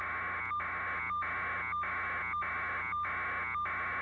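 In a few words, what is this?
buzz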